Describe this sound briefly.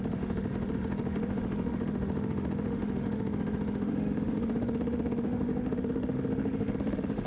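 2018 KTM 250 SX two-stroke motocross bike with an expansion-chamber pipe and Pro Circuit R-304 shorty silencer, running at steady low revs while ridden slowly.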